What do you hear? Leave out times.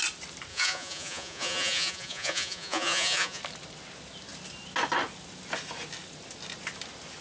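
Meat cleaver chopping boiled chicken on a wooden chopping board: sharp, irregular knocks in short runs with pauses between them.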